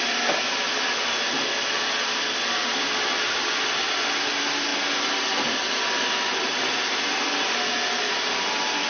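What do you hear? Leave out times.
iRobot Roomba 637 robot vacuum starting up with a few short beeps and clicks.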